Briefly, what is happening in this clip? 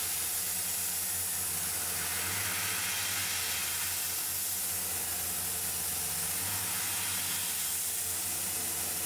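Tormach CNC mill's end mill cutting aluminium under spray coolant.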